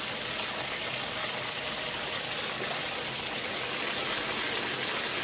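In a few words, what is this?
water tap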